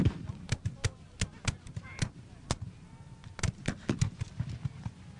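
Scattered black-powder musket fire: a ragged run of sharp cracks, several a second and of uneven loudness, with no volley.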